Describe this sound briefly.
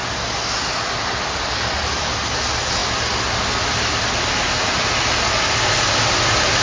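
CSX freight train's diesel locomotives approaching: a low, steady engine drone, with the rumble of the train growing steadily louder as it nears.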